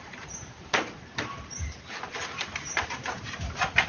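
Bamboo knocking, clicking and creaking as a horizontal bamboo rail is forced through a wall of upright bamboo slats: one sharp knock about a second in, then a run of quicker clicks and rattles. A bird gives short high chirps now and then.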